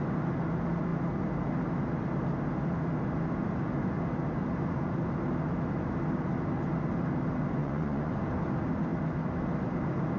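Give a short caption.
Steady in-flight cabin drone of a Boeing 737-800, heard from inside the cabin beside the engine: its CFM56-7B turbofans and rushing air, a deep even noise with a faint steady high whine on top.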